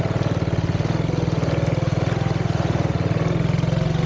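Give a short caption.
Small ATV engine running at steady revs as the quad drives through muddy water, with the wheels splashing.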